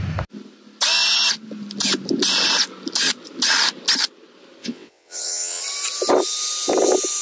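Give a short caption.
Handheld rotary tool with a sanding drum, grinding at the edge of a hole in PVC pipe.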